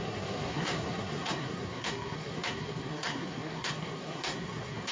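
Blue Star air-cooled scroll chiller running with a steady hum, overlaid by eight short sharp clicks about 0.6 s apart as the controller's SELECT button is pressed again and again to step through the compressor readings.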